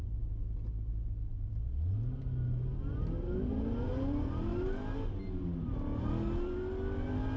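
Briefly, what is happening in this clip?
Supercharged 6.0-litre LS2 V8 of a 2006 Pontiac GTO with a Magnuson TVS2300 blower, heard from inside the cabin while accelerating hard through the gears. The engine pitch climbs, drops at each upshift and climbs again.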